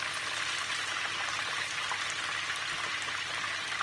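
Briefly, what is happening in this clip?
Marinated chicken thigh deep-frying in a saucepan of oil at 350 degrees.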